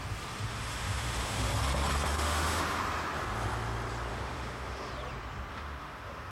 berlin wall of sound-kommandantenstr. j.dickens 140909
Berlin, Germany